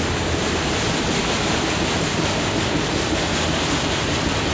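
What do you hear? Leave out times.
Freight train of autorack cars rolling past, a steady rumble of steel wheels on rail.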